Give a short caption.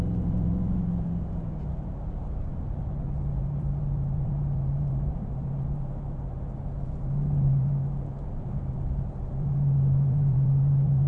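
Supercharged 6.2-litre V8 of a Ram 1500 TRX running through an aFe Vulcan muffler-less X/H-pipe cat-back exhaust. It first holds a steady drone heard inside the cab at cruise.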